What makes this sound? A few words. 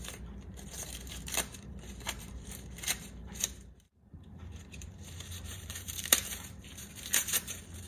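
lettuce tearing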